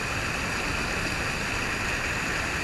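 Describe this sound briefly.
Steady rush of a shallow stream pouring over rocks in a riffle, an even hiss of moving water.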